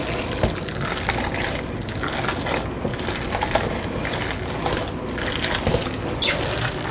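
Gloved hands squeezing and kneading raw ground meat mixed with grated vegetables in a stainless steel bowl: soft, wet squishing at an irregular pace, with one slightly louder squelch near the end.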